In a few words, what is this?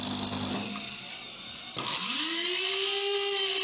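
frappé mixer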